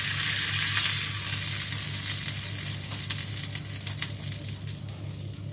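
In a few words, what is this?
frying fish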